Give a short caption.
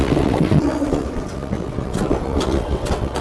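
Express train coaches running at speed, heard at an open coach door: a steady rumble with wheels clattering over rail joints and points.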